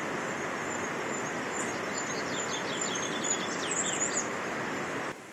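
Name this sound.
bird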